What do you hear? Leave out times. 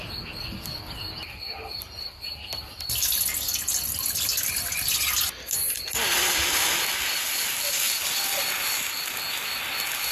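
Crickets chirping in an even pulse.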